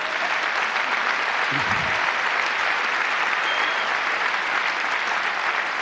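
Large theatre audience applauding steadily, with a brief voice heard about one and a half seconds in.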